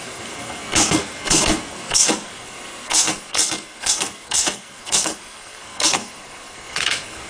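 Manual typewriter being typed on: about ten separate keystrokes at an uneven pace, each a sharp clack of the typebar striking the paper on the platen.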